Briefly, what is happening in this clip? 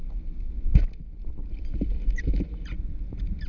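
Underwater sound picked up by a camera in its housing during a spearfishing dive. A steady low rumble of water runs under gurgling air bubbles.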